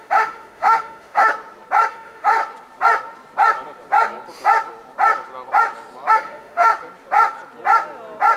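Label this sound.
dog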